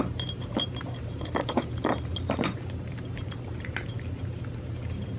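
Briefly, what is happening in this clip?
A cat crunching dry treats from a ceramic saucer.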